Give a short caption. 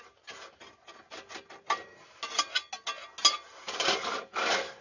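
Metal spatula scraping the inside of a cast iron skillet in quick repeated rasping strokes, working loose stuck-on egg crumbs.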